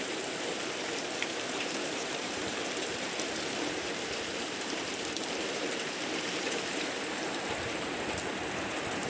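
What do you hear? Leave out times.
Heavy typhoon rain pouring steadily onto foliage and ground, a dense, even hiss.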